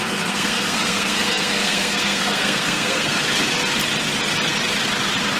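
Fire truck's diesel engine idling steadily, a constant low hum with no revving, with faint voices in the background.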